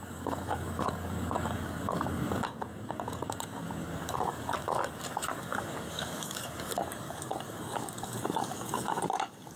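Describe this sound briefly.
A dog gnawing a bone: irregular crunching and cracking bites in quick clusters, with a few short pauses.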